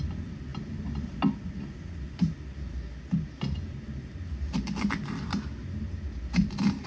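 Chef's knife slicing a red bell pepper on a plastic cutting mat: light knocks of the blade hitting the board. They come singly and spaced out at first, then in quicker runs of several cuts about four and a half and six and a half seconds in.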